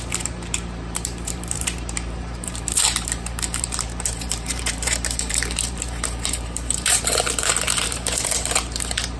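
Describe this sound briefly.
Foil wrapper of a Pokémon trading-card booster pack crinkling and tearing as it is opened by hand.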